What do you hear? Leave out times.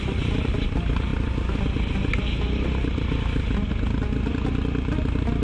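ATV engine running while riding down a sand dune, with heavy wind rumble on the camera's microphone.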